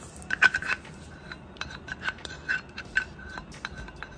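Light metallic clicks and taps, about two a second, as a small steel cup knocks against the rim of a saucepan while corn syrup drains out of it.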